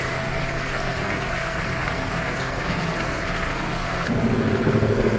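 Chicken tail pieces simmering and frying in oil and their own released water in an aluminium kadai, a steady bubbling hiss. A faint low hum comes in about four seconds in.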